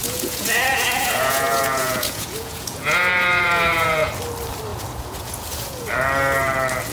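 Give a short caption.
Sheep bleating.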